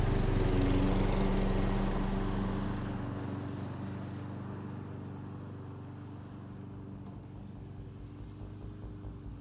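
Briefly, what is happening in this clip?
Evatech Goat 22 remote-controlled slope mower running steadily as it mows.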